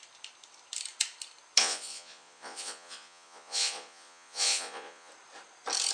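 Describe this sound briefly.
Hand ratchet wrench clicking in a run of short, irregular bursts as it tightens the center bolt of a freshly replaced idler pulley on a Cub Cadet LTX1050 mower deck.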